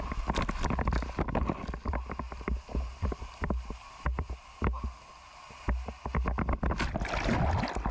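Water rushing and a body sliding down an enclosed water slide, a steady rumble with many knocks and bumps against the slide walls, ending in a splash into the pool about seven seconds in.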